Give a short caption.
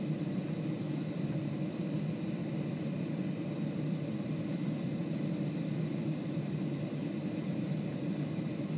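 Steady low rumble inside the cabin of a Boeing 737-800, its engines and airflow heard through the fuselage, with a faint high steady whine above it.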